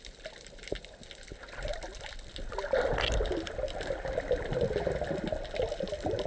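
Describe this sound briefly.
Underwater ambience heard through a camera's waterproof housing: a steady rush of water dotted with scattered crackling clicks.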